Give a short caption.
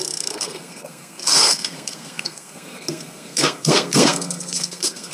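Irregular metallic clinks, knocks and scrapes of hand tools prying and cutting at a small fan motor's steel core and copper windings.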